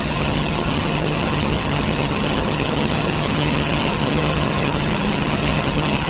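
Steady, even drone of room background noise, with no speech and no distinct events.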